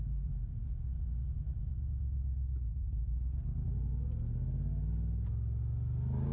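Chevrolet C6 Corvette V8 heard from inside the cabin while driving: a steady low rumble, then the car accelerates from about three and a half seconds in, the engine note rising in pitch.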